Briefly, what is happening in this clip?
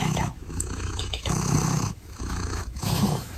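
Domestic cat purring while being stroked on the head and chin.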